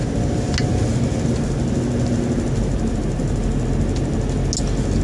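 Steady low rumble of a car's engine and tyres heard from inside the moving car's cabin, with two brief ticks, about half a second in and about four and a half seconds in.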